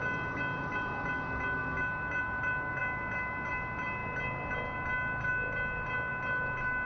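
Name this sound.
crossing bell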